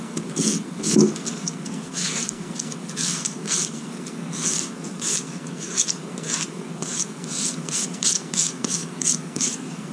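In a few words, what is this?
nail file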